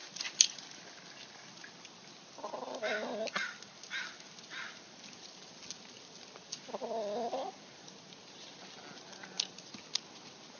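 Domestic hens calling: two drawn-out calls about four seconds apart, each roughly a second long, with a few short clucks just after the first. Faint clicks here and there.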